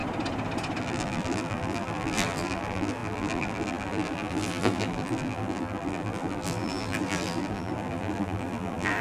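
Diesel locomotive running slowly on the line, its engine giving a steady rumble, with a few sharp clicks scattered through it.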